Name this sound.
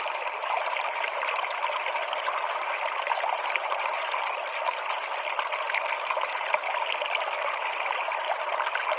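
stream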